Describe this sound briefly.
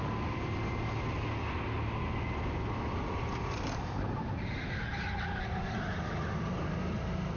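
Go-kart engine heard from on board, running steadily with its pitch dipping and rising as the kart slows for corners and speeds up again.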